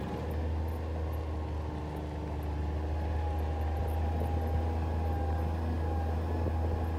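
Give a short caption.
Engine of an off-road side-by-side utility vehicle running at a steady drone while riding.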